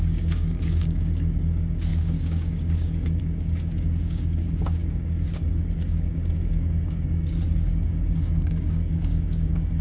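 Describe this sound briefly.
A steady low mechanical hum runs without a break.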